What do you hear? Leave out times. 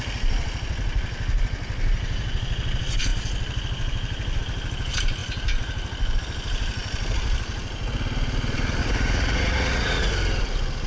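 Honda TRX500FA ATV's single-cylinder engine running while it pulls a spring-tine harrow through tilled soil.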